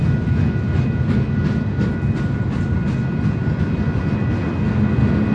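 Freight train's boxcars and refrigerator cars rolling past: a heavy, steady rumble with wheels clicking over rail joints, and steady high-pitched tones over it.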